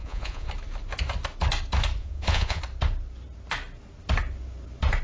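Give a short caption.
Typing on a computer keyboard: irregular key clicks in uneven runs, with a few harder strokes.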